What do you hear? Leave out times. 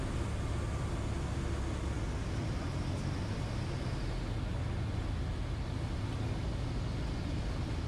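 Comco Ikarus C42 ultralight's engine and propeller running steadily, heard inside the cockpit along with airflow noise, during the final approach and the rollout on the runway after landing.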